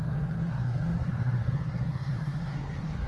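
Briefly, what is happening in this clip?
Metra MP36PH diesel locomotive (EMD 16-645 two-stroke prime mover) throttling up as its train departs.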